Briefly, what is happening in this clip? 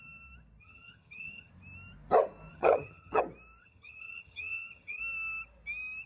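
Recorded dog crying played through a portable Bluetooth speaker, in falling whimpering whines.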